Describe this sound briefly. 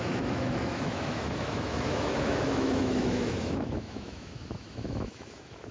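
Diesel bus engine running as the bus drives off ahead, a steady drone with a tone that slowly rises and falls over road noise.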